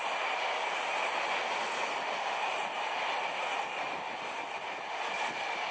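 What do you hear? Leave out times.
Freight train of hooded coil wagons passing close: a steady rumble and clatter of wagon wheels on the rails.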